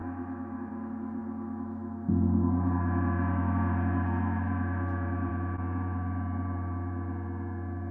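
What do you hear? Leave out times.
Oetken Sedna 28-inch planetary gong, tuned to 181.6 Hz (F sharp), played with a soft felt mallet: a deep, many-toned ringing that swells under gentle strokes.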